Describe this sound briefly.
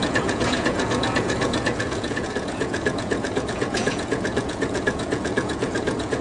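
Kromhout 4-F-240 four-cylinder vintage diesel engine running with an even, rapid beat.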